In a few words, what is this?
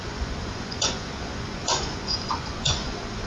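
computer mouse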